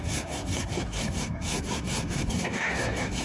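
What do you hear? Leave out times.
Hand saw cutting through wood in a steady run of rapid strokes, with a few louder knocks.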